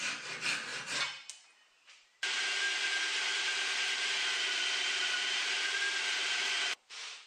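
A handsaw cuts plywood in a few quick strokes. Then a drill runs steadily at one speed for about four and a half seconds, turning the crank rod of the tilt mechanism, and stops abruptly.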